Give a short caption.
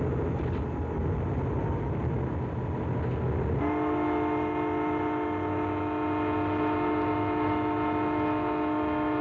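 Diesel locomotive running under load from the cab.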